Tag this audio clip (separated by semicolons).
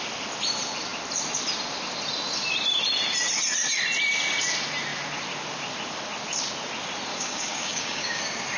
ambiance; field-recording; ambient; birdsong; bird; birds; ambience; nature; spring